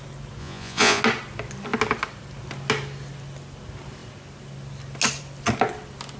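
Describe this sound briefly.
Irregular sharp plastic clacks and taps, some in quick pairs, as a baby knocks a plastic fruit feeder against the plastic tray of an activity seat.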